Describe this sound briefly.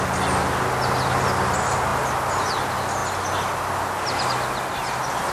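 Outdoor ambience of many short, high bird chirps scattered throughout over a steady background hiss, with a faint low hum underneath.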